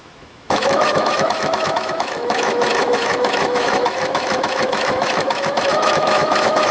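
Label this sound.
sewing machine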